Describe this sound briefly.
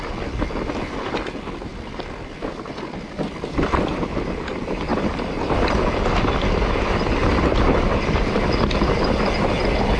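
Motor vehicle driving.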